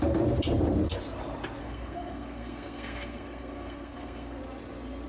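Knocking and rattling in the first second as a therapy hose is handled into a kitten's cage, with a couple of sharp clicks. Then a steady low hum of the oxygen and inhalation therapy equipment running.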